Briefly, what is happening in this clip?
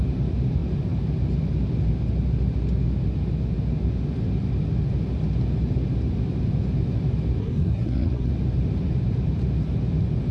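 Airliner cabin noise during the approach: the steady low drone of the engines and rushing airflow, heard from a passenger seat.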